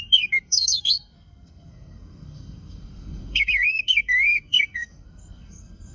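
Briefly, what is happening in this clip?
Orange-headed thrush singing.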